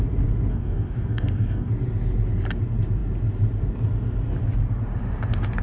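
Car on the move heard from inside the cabin: a steady low rumble of engine and road noise, with a few light clicks scattered through it.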